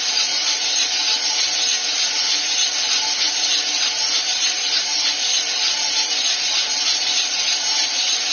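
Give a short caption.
Cormorant CR600 Electric coffee roaster running steadily mid-roast: the drum turns and the fan blows while the beans tumble inside, a steady rustling hiss with a faint motor hum. The beans are at about 100 °C, in the drying stage well before first crack.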